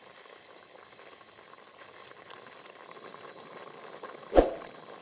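Watermelon marmalade boiling vigorously in a large aluminium pot: a steady bubbling hiss that grows slightly louder. A single sharp thump comes about four and a half seconds in.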